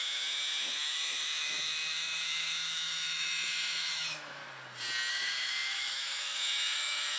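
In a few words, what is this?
steam turbine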